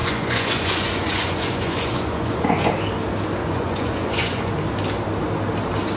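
Light clicks and knocks of a plastic Varoma steaming tray and dish being handled as soft bao buns are set into it, over a steady background hum and hiss.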